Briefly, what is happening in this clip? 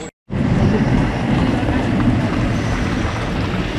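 Horses' hooves clip-clopping at a walk on a dirt and gravel track.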